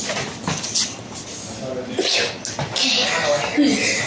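A child's short, sharp vocal burst about two seconds in, like a shout or forceful exhale, then a breathy hiss and a brief voice near the end.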